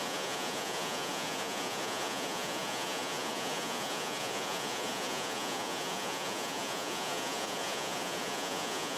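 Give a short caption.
River water rushing in a steady, even stream.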